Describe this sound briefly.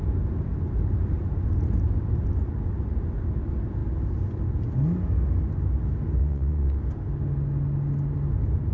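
Porsche Boxster/Cayman's flat-six engine and tyre rumble heard from inside the cabin while driving. The engine tone holds at a few steady pitches.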